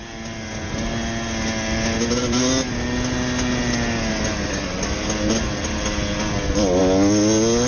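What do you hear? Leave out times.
Enduro dirt bike engine running under load on a trail, its pitch rising and falling with the throttle.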